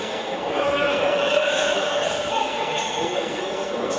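Handball being bounced on a wooden sports-hall court, with several overlapping voices of players and onlookers, all echoing in a large hall.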